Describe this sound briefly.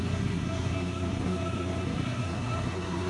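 Hydraulic system of a Cincinnati 175 CBII CNC press brake running at rest: a steady machine hum with a low drone and a few faint constant whining tones above it.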